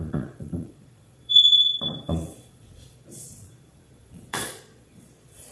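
Screwdriver work on a wall light switch: quiet scraping turns, then a single metallic clink that rings briefly about one and a half seconds in, a couple of small clicks, and a sharp tap a little past the middle. Clothing and handling rustle near the end.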